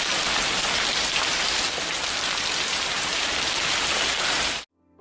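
Heavy rain pouring down in a steady hiss from a film soundtrack, cutting off suddenly about four and a half seconds in.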